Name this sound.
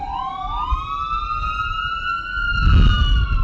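siren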